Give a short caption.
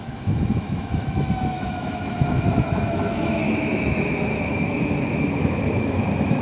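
PKP Intercity ED160 (Stadler FLIRT) electric multiple unit pulling in along the platform, its running rumble growing louder as it nears.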